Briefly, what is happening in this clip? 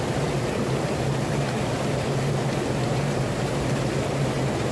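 Steady rush of flowing water from a small mountain stream and waterfall, even and unbroken.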